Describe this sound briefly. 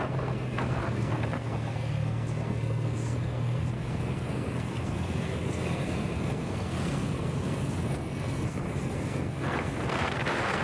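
Motorcycle engine running steadily at cruising speed, heard from the moving bike, under heavy wind buffeting on the microphone.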